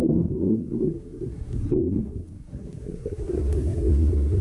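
Muffled underwater rumble and bubbling of water moving around a camera held underwater, with a couple of sharp knocks; the low rumble grows louder near the end.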